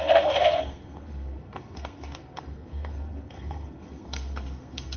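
Moluccan cockatoo giving a loud, raspy call that stops about half a second in, followed by scattered light clicks of its claws and beak on the hardwood floor and the plush toy.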